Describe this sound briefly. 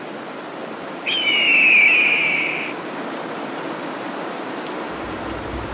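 An African elephant trumpeting.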